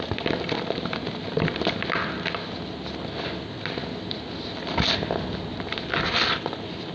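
Dry cast cement blocks crumbling in the hands into loose cement powder: irregular gritty crunches and crackles, with a few louder cracks as pieces break off, the loudest about one and a half seconds in and again just past halfway.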